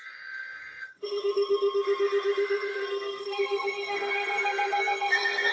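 Weather alert radios going off for a flood warning: after a second of fainter steady tones, a loud, rapidly pulsing low alarm tone starts suddenly, and other alert tones join in layers, with a warbling siren added near the end.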